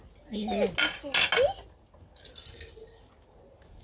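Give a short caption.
Metal knife and fork clinking and scraping against plates as meat is cut at the table.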